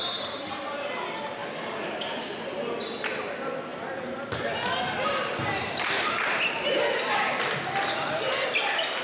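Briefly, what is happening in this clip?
Indoor volleyball rally in a large, echoing gym.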